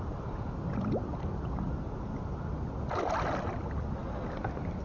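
Released bass splashing into the water beside a kayak about three seconds in, over a steady low rumble of wind and water on the microphone; the sound cuts off suddenly near the end.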